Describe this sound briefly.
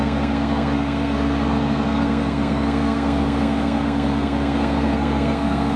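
Caterpillar C7 six-cylinder diesel of a Sandvik DX680 crawler drill rig running steadily at constant speed, driving the hydraulics while the drill boom is moved.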